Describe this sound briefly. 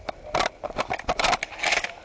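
Movement noise from a head-mounted camera on a shooter moving between positions.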